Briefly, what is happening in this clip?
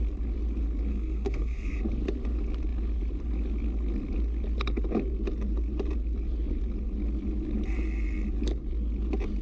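Mountain bike ridden over a sandy dirt track: a steady low wind rumble on the bike-mounted camera's microphone, with tyre noise and scattered knocks and rattles as the bike goes over bumps, and now and then a short higher buzz.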